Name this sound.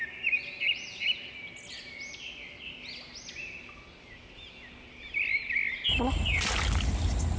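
splashing water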